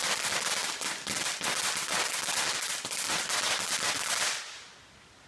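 Firecrackers going off in a rapid, dense string of cracks and pops, dying away about four and a half seconds in.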